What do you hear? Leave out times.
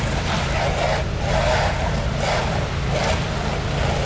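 Pressure washer's engine running steadily, with the hiss of the water jet spraying the eaves and soffit swelling in repeated bursts as the wand is pointed and released.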